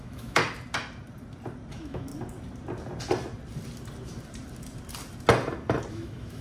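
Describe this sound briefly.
Dishes and cutlery clinking and knocking at a meal table, a handful of sharp strikes at irregular intervals over a steady low background hum.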